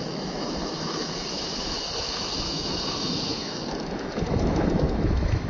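Steady hiss of wind and sea washing on the rocks. About four seconds in, a run of fast fine clicks as the spinning reel is wound, and the rumble of wind on the microphone rises.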